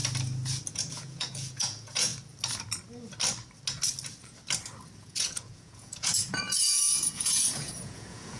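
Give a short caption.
Metal hand tools and car parts clinking and knocking in a rapid, irregular series of sharp clicks.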